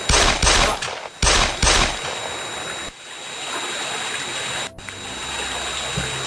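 Four gunshots in two quick pairs about half a second in, the loudest sound here, over the steady trickle of a backyard fountain.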